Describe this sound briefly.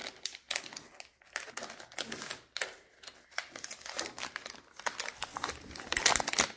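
Chocolate bar wrapper being torn open and unfolded by hand.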